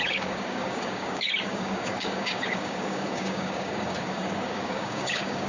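Budgerigars giving short, scattered chirps: a quick cluster at the start, one about one and a half seconds in, a few brief ones around two and a half seconds, and one more near the end, over a steady hiss.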